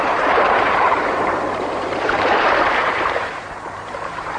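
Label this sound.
waves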